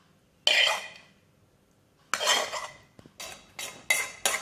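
A metal spoon scraping and knocking against a stainless steel mixing bowl as chopped asparagus is scraped out of it. A couple of separate scrapes are followed, near the end, by a quick run of clinks at about three a second.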